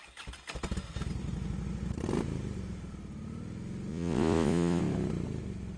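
Moto Guzzi V-twin motorcycle engine running, uneven at first and then steady, with one rev that rises and falls about halfway through. The sound stops abruptly near the end.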